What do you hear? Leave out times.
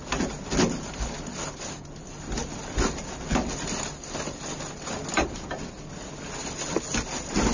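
Plastic parts of a cooling-tower sprinkler assembly being worked loose and handled: irregular knocks, clatter and scraping, over a steady high hiss.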